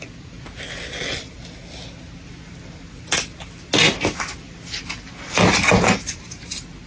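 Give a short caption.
Fabric shears cutting out a fabric piece backed with heat transfer vinyl.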